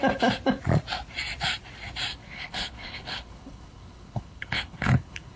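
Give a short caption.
Boston terrier breathing in quick, noisy huffs while having its chest scratched.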